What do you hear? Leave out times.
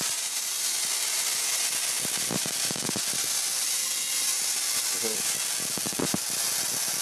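Miniature Tesla magnifying transmitter throwing high-voltage sparks from its can topload to a hand-held wire: a continuous loud crackling hiss of streamer breakout.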